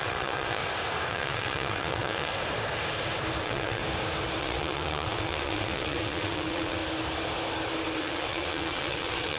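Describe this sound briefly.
Boeing 787-8's GE GEnx jet engines running at takeoff power as the airliner rolls down the runway.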